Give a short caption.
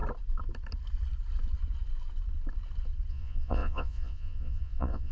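Muffled underwater noise from a camera while snorkeling: a steady low rumble with scattered clicks and crackles.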